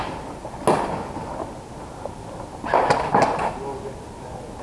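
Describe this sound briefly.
KJW MK1 non-blowback airsoft gas pistol firing single shots: about nine sharp pops, some in quick pairs, with no slide cycling between them.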